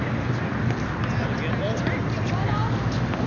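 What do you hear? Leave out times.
Outdoor tennis court ambience: a steady low hum with faint, indistinct voices and a few short, sharp taps.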